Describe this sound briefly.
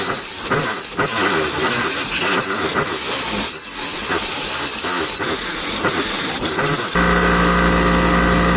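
Bench grinder with a wire wheel scratching rust and old paint off a small pressed-steel toy truck part.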